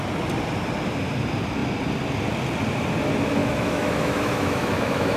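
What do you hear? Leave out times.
Steady street traffic noise.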